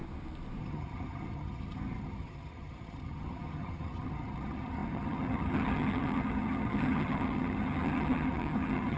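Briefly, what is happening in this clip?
Bicycle rolling downhill on a paved path.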